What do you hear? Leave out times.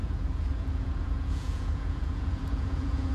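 Freight train approaching and passing through a grade crossing: a rumble builds.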